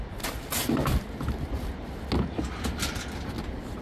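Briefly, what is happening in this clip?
Plastic buckets, jerrycans and containers knocking and clunking as they are shifted and packed by hand, with cloth and bedding rustling; the knocks come irregularly, about a dozen of them.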